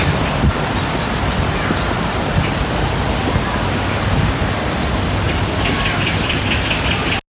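Open-air park ambience: a steady low background hiss and hum with a few faint bird chirps, and a single short knock about half a second in. The sound cuts off abruptly to silence near the end.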